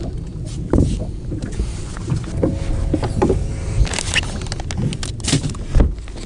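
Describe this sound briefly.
Handling noises on a bass boat's carpeted deck: a few sharp knocks and clatter as a floor storage hatch is worked open and a plastic bag of soft-plastic worms is pulled out and rustled.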